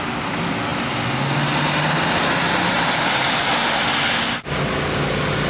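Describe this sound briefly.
Steady hiss of rain and traffic on a flooded street.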